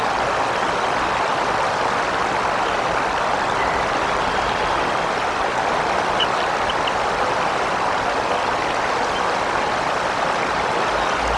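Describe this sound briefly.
Steady rush of running water, like a stream.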